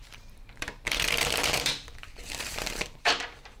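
A deck of tarot cards being shuffled by hand, in bursts: the longest, loudest one about a second in, a softer one after it and a short one near the end.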